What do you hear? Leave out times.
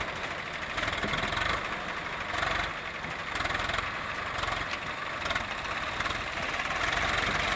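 Swaraj 744 XT tractor's diesel engine working under heavy load as it drags a scraper blade through sand. The engine note swells and eases repeatedly.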